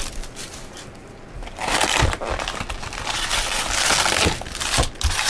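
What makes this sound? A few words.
plastic wrapper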